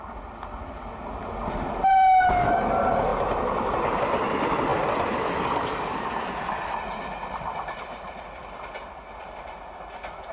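Electric locomotive of a fast passenger train sounding its horn once, for about a second, around two seconds in, its pitch sliding slightly down as it passes. The rush of wheels on rail swells as the train goes by and then fades, with clicks of wheels over rail joints as it draws away.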